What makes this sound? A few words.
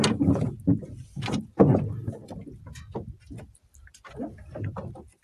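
boat hull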